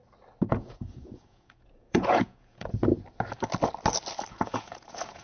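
Handling and opening a cardboard trading card box: a couple of sharp knocks as the box is picked up and set down, then quick scraping and rustling of the cardboard.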